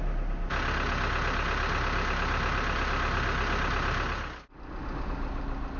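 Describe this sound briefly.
HEPCO HLB95B backhoe loader's diesel engine running and working, its sound changing abruptly several times.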